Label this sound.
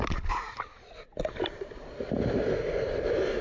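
water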